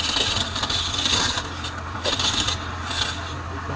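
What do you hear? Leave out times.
Wood lathe turning a log while a hand-held chisel cuts into it: a rough, hissing scrape over the motor's steady low hum, swelling and easing as the tool is worked.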